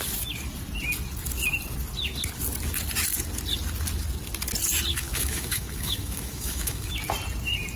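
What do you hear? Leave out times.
Pea vines rustling, with scattered sharp clicks and snaps as pea pods are picked and snipped with scissors. Small birds chirp faintly in the background.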